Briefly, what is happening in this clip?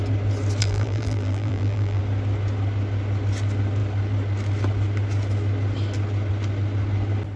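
Sheets of white paper being folded and creased flat by hand, with scattered soft crackles and rustles, over a steady low hum.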